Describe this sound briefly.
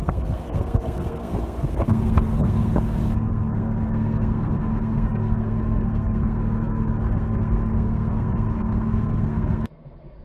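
Small boat's outboard motor running, with wind on the microphone, settling into a steady hum.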